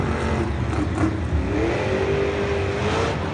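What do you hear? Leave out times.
Several monster trucks' supercharged V8 engines running and revving together, their pitch rising and falling again and again over a continuous loud rumble.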